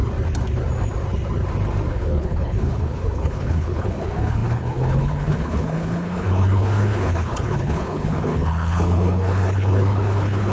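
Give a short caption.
Ferrari 308 GTSi's V8 engine heard from inside the cabin, running steadily under way with road and wind noise.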